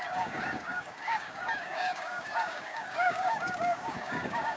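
A big flock of snow geese calling all at once: a dense, unbroken chorus of short, high, overlapping honks.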